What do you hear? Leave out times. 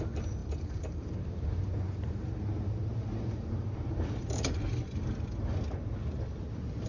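Vintage electric streetcar running along its track: a steady low rumble from the motors and wheels on the rails.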